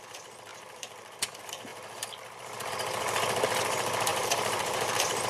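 A few faint clicks, then about three seconds in a steady, fast mechanical rattle comes in and runs on.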